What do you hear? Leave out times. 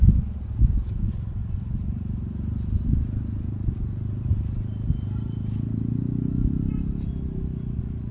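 Outdoor pasture ambience: a low steady rumble with faint bird chirps and a few light clicks.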